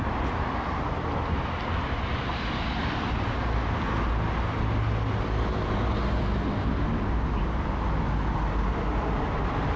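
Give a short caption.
Steady road traffic on a busy city avenue: cars going by.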